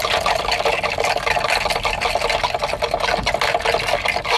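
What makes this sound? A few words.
ice in cup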